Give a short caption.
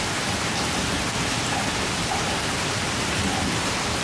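Heavy rain falling steadily.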